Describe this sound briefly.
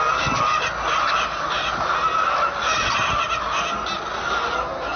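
A flock of chickens clucking and squawking together, many overlapping calls in a steady chorus.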